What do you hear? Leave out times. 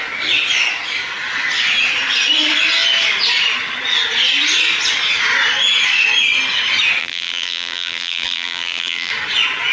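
Small birds chirping continuously, many short overlapping calls.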